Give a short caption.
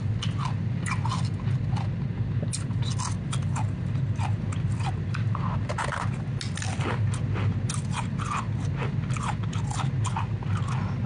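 Powdery ice crunching and crackling as gloved hands squeeze and crumble a lump of it, in many irregular crisp crunches. A steady low hum runs underneath.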